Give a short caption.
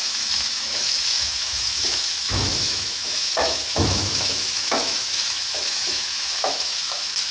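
Chopped onions and ginger-garlic paste sizzling in hot oil in a non-stick frying pan, with a steady hiss and irregular knocks and scrapes of a spatula against the pan as they are stirred.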